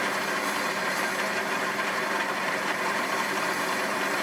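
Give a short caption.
Metal lathe spinning an aluminium tube on low speed while an abrasive Scotch-Brite pad is held against it to brush the finish.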